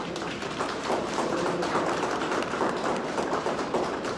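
Small group of people applauding.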